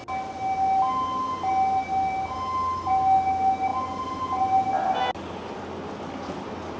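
Two-tone hi-lo siren of an emergency vehicle, switching back and forth between a lower and a higher note about every half second to second, then cutting off sharply about five seconds in. After that only steady street background noise remains.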